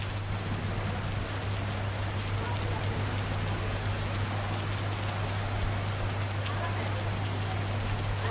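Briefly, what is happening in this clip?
Heavy monsoon rain pouring steadily: a continuous hiss of downpour on trees and a waterlogged road.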